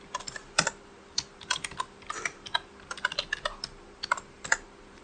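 Typing on a computer keyboard: irregular keystrokes, quickest in the middle and stopping about a second before the end, over a faint steady hum.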